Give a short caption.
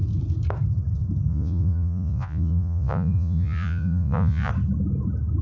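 Steady low rumble of a car's engine and tyres on the road, heard from inside the cabin while driving, with occasional short sharp clicks.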